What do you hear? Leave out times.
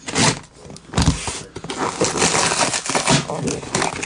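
A taped cardboard shipping case being torn open by hand, with rustling and scraping cardboard. Boxes of trading cards are slid out and set down with light knocks. The handling gets quieter.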